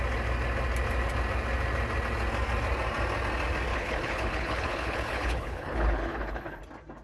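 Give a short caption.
John Deere 4955 tractor's six-cylinder diesel engine running steadily under load as a deep, low drone.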